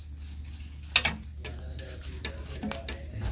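A few faint scattered clicks and light taps of handling over a low hum, then rubbing as a microfiber cloth starts wiping old thermal paste off the graphics card near the end.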